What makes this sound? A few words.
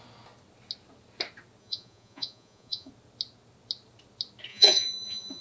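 toaster oven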